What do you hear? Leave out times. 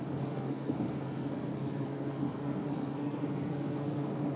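A Jaguar's engine droning steadily with road noise as the car cruises at an even speed.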